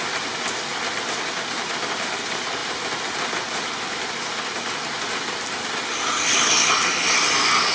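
Electric quarter-sheet palm sander running steadily against a poplar board, a dense even hiss of sandpaper over a motor hum, cutting in suddenly just after the start and growing a little harsher and louder near the end.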